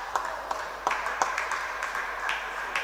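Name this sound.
table tennis ball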